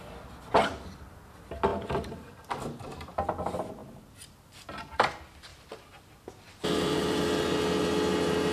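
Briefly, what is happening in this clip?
Thin wooden lamination strips knocking and clicking against each other and the workbench as they are handled and laid up, in irregular knocks.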